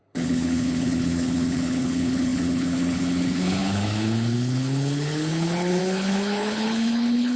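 Turbocharged Honda CB750 inline-four motorcycle engine running on a chassis dyno, steady at first, then from about three and a half seconds in its pitch climbs smoothly as the engine pulls up through the revs in a dyno run.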